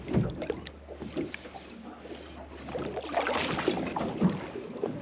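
A boat's engine idling with a low steady hum, with scattered clicks and splashing over it and a noisier stretch about three seconds in.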